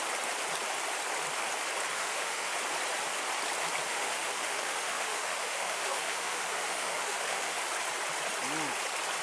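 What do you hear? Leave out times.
Small stream running, a steady even rush of flowing water.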